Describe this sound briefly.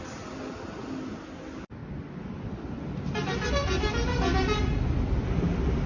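Heavy truck engines and passing traffic on a wet highway, with a steady low engine hum and tyre hiss.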